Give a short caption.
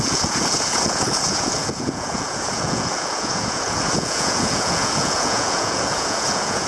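Choppy, broken water rushing and splashing against a sea kayak's hull as it is paddled through rough water, close to the microphone, with some wind on the microphone.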